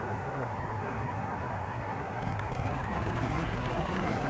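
McDonnell Douglas YC-15 prototype's four jet engines at takeoff power as it lifts off: a steady rushing jet noise that grows a little louder toward the end.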